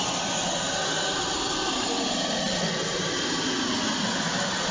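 Steady rushing hiss of a candy prize machine's vacuum suction head holding a swirl lollipop while the gantry carries it to the prize chute. A faint motor whine falls in pitch, then rises again.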